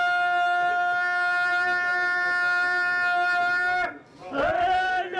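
A man's voice drawing out one long, steady, high call for about four seconds, then after a brief break a second, shorter held call.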